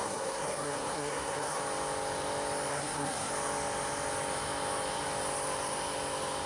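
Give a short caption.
Vantro 1800 W electric pressure washer running with its gun trigger held, a steady motor hum under the hiss of the water jet spraying.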